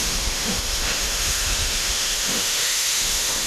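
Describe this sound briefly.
Isle of Man Railway Beyer, Peacock narrow-gauge steam tank locomotives starting away with a loud, steady hiss of escaping steam and a regular chuffing beat.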